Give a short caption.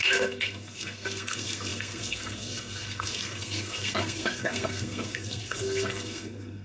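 Silicone spatula stirring a freshly added egg into a milky mixture in a glass bowl: wet sloshing with light scraping and ticks against the glass.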